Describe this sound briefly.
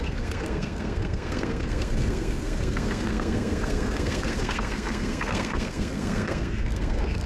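Mountain bike descending a rocky dirt trail: tyres crunching over gravel and loose rock, with scattered knocks and rattles from the bike, under steady wind rumble on the microphone.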